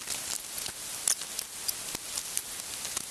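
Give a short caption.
Small irregular clicks and scraping of electrical wire being stripped and handled by hand, with a few sharper ticks, over a steady high hiss.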